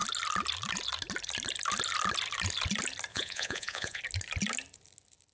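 Water poured in a thin stream into a glass, splashing and bubbling with many small plops. It stops suddenly about five seconds in.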